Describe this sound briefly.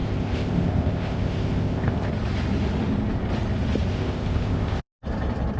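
Small fishing boat under way: its engine running steadily under the rush of water along the hull and wind buffeting the microphone.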